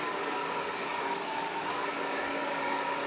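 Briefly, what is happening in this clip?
Handheld hair dryer running steadily while blow-drying hair, a rush of air with a steady motor whine.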